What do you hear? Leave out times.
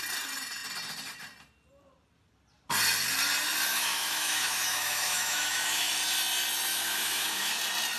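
RYU corded circular saw cutting through a plywood board, its motor whine sagging in pitch and recovering as the blade loads up in the cut.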